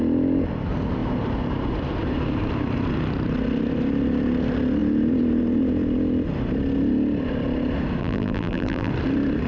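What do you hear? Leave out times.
KTM 350 EXC-F's single-cylinder four-stroke engine running under way, its revs rising and falling with several surges.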